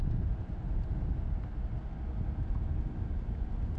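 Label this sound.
SUV engine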